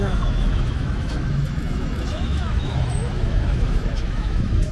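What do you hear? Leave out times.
Street ambience: steady traffic noise from passing cars, with indistinct voices in the background.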